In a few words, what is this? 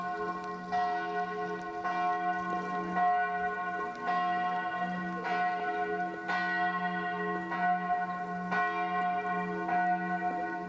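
church bell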